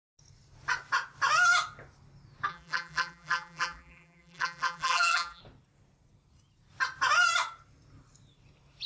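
Hen cackling: a few quick clucks followed by a longer drawn-out squawk, the pattern repeated about four times, over a low steady hum.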